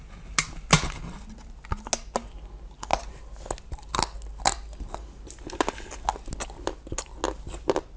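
Crunchy biting and chewing of a hollow pink peach-shaped treat: an irregular run of sharp cracks and crunches.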